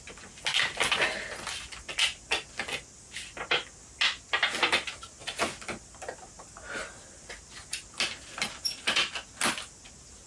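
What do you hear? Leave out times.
Irregular small clicks, taps and short scrapes of hands undoing a small screw and handling parts in the plastic drive bay of an HP ProBook 450 G2 laptop.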